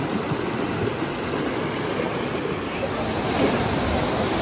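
Steady rush of water falling and running at a waterfall.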